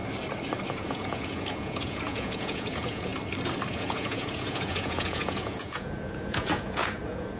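A wire whisk beats a thin spice marinade in a stainless steel bowl, a fast, even scraping clatter that lasts about five seconds. Near the end come a few sharp metallic clinks.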